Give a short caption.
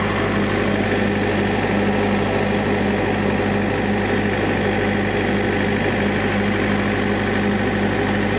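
A steady low mechanical hum, like an engine or machine idling, over a constant hiss; it holds at one level throughout.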